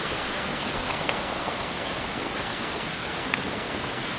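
Steady rush of a shallow, rocky mountain stream running over stones.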